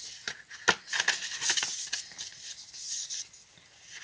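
A CD case being handled: a few faint clicks, the loudest about a second in, and light rustling and rubbing.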